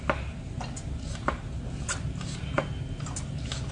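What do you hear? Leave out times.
Priming bulb on a Honda GX35 four-stroke engine being pressed over and over with the thumb.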